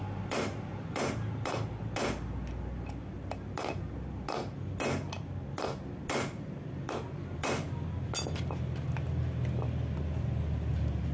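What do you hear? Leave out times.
Hammer blows on a steel rod set in the valve guide of a Yamaha Mio scooter's aluminium cylinder head, driving the guide out.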